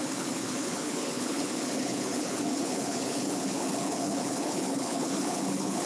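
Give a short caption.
Horizontal flat-glass washing and drying machine running: a steady, loud blowing noise with a low hum from its drying-section air blower and roller drive.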